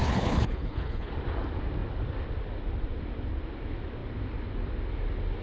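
Small waves breaking and surf washing over the shallows, with wind rumbling on the microphone.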